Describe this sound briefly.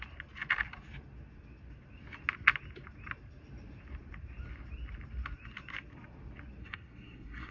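NovelKey Cream linear mechanical keyboard switches, mounted in a bare plate without keycaps, pressed and released by a fingertip.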